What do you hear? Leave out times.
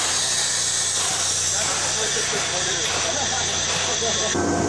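Steam locomotive standing with a steady hiss of escaping steam over a low hum, framed by louder rumbling inside a railway passenger coach.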